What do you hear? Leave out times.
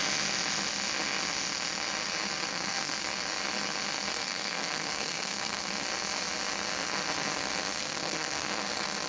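MIG welding arc sizzling as a steel header flange is welded onto a cast iron exhaust manifold.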